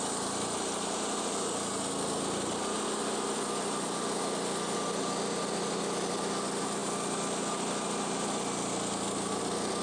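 Wood-Mizer LX150 band sawmill cutting a one-inch board from a white pine log: the mill's engine running steadily under load with the hiss of the band blade in the wood.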